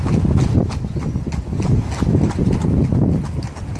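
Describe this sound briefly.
Horse's hooves clip-clopping on the street as it pulls an open carriage, a quick run of sharp strikes over a steady low rumble.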